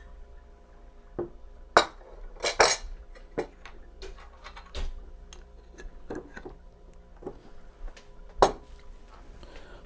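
Scattered clinks and knocks of a glass sauce bottle and a plate being handled and set down on a wooden table, the sharpest cluster about one and a half to two and a half seconds in and one more knock near the end.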